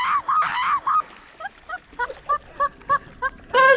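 High-pitched, squealing laughter in rapid repeated bursts, loud for the first second, then trailing off into shorter, quieter gasps of laughter.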